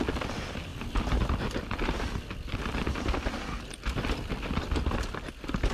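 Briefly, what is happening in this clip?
Mountain bike descending a rough trail: tyres rolling over dirt and rocks, with the bike knocking and rattling over bumps. Wind buffets the microphone.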